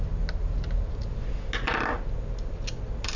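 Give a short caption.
Small light clicks and clinks of tiny screws and a screwdriver being handled over an opened laptop case.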